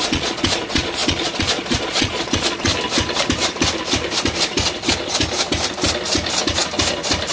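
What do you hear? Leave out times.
10 hp Lister-type single-cylinder diesel engine running steadily with a fast, even knocking beat, driving a belt-fed flywheel chaff cutter that chops green fodder.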